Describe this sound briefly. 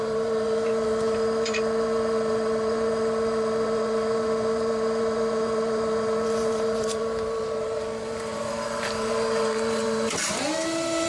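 Forklift hydraulic pump whining steadily as the paper roll clamp attachment is operated.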